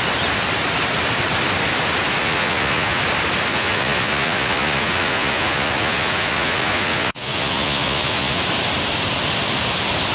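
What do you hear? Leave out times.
Steady rushing of floodwater discharged through a hydroelectric reservoir's open gates, an even, unbroken wash of water noise.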